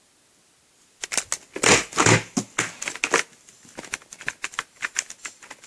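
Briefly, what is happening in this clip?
Plastic packaging being handled: crinkling, crackling bubble wrap and clicks of a plastic VHS clamshell case.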